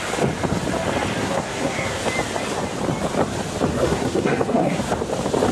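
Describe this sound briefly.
Wind buffeting the microphone over the steady wash of river water.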